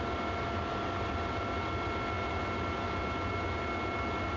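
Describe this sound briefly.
Helicopter in flight heard from aboard: a loud, steady engine and rotor drone with a constant high whine on top.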